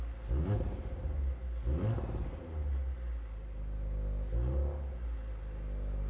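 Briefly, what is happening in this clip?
Audi RS5's 2.9-litre twin-turbo V6, heard from behind at the exhaust, being blipped while stationary.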